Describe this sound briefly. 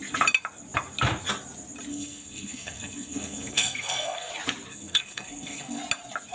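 Metal spoon clinking and scraping on a plate of noodle omelet, in scattered sharp taps, over a steady high-pitched trill.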